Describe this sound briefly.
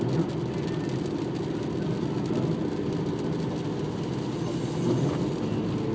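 Steady road and engine noise inside a car's cabin, driving at highway speed on a wet road.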